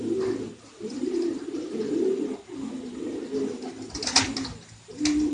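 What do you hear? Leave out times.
Racing pigeons cooing.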